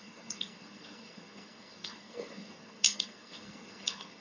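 Eating by hand: faint, short wet clicks and smacks, about eight spread unevenly, as fingers wipe the last gravy from a steel plate and go to the mouth.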